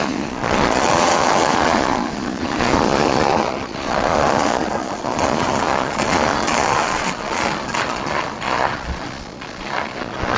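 Vintage Salomon skis scraping and hissing over groomed snow as the skier turns downhill, the noise swelling and fading every second or two with each turn, mixed with wind buffeting the camera microphone.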